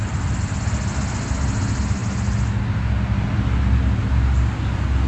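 Outdoor garden ambience: a steady low rumble with a high, fine buzzing that stops about three seconds in.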